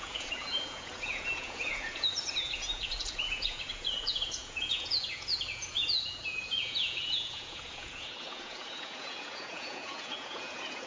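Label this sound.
bird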